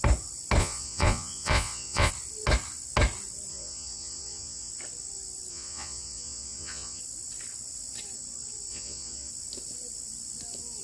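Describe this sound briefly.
Steady high-pitched insect chorus.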